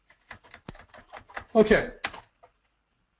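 Computer keyboard keys pressed in a quick run of about ten taps over a second or so, as the code editor jumps to another part of the file, followed by a single further click.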